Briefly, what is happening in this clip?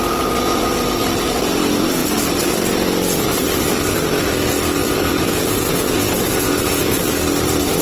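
Shop air compressor running steadily while it supplies a paint spray gun.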